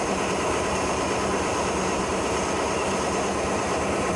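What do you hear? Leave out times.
SNCF BB 67400-class diesel-electric locomotive standing with its diesel engine running, a loud steady drone with a steady high whine over it.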